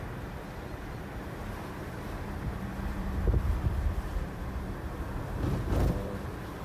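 Steady road and engine noise of a moving car, heard from inside the car, with a faint steady hum midway and two louder low rumbles about three and five and a half seconds in.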